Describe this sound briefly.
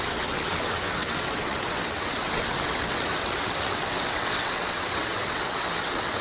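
Loud, steady rush of water pouring over a dam, a continuous even hiss without a break.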